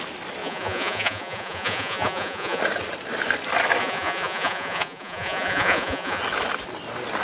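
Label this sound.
carcass dragging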